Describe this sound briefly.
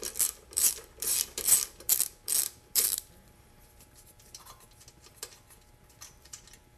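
Ratchet wrench clicking in long runs of quick strokes as it backs out the bolts holding the blower housing on a Briggs & Stratton lawn mower engine.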